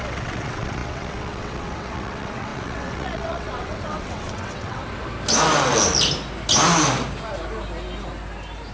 in the traditional market, Traffic Sound, garbage truck on arrival
Zoom H4n
New Taipei City, Taiwan, 18 January